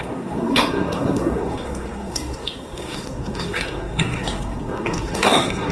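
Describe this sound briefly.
Hand mixing flour into marinated chicken strips in a stainless steel plate: wet squelching and squishing.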